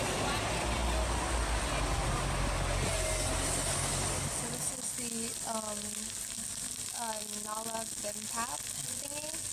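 Street traffic with a low engine rumble from passing buses; about four seconds in it gives way to the crackling sizzle of bibimbap cooking in a hot stone bowl, many small sharp crackles.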